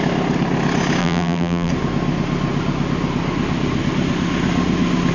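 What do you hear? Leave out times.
Diesel locomotive hauling a passenger train, its engine running steadily.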